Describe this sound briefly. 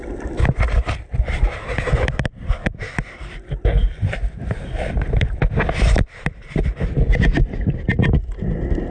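Water moving around the microphone underwater: a muffled low rumble, with many sharp clicks and knocks throughout.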